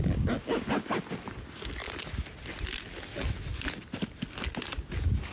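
Irregular crunching and crackling of dry undergrowth, with a heavy thump at the start and a few sharp snaps around the middle.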